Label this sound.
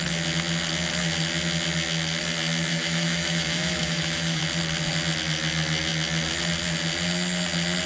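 quadcopter drone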